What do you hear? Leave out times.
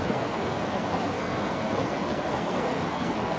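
Shallow rocky river rushing steadily over cobbles in a small riffle.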